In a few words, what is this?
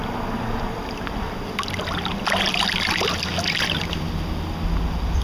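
water splashing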